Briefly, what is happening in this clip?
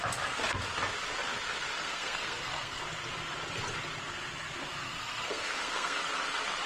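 Fish deep-frying in a pot of hot oil, a steady sizzle.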